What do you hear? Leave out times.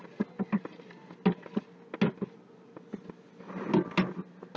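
A few light taps and clicks.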